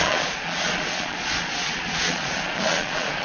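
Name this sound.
rubbing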